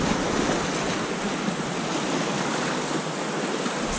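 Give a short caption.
Sea surf washing and breaking over a rocky shore, a steady rushing hiss, with wind rumbling on the microphone.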